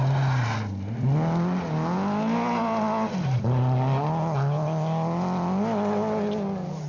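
Rally car engine running hard on a gravel stage. The revs drop sharply about half a second in and again about three and a half seconds in, climbing back each time, then hold fairly steady.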